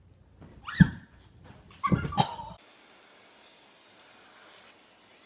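Animal cries: one short loud call about half a second in, then two more close together a second later, after which the sound cuts off.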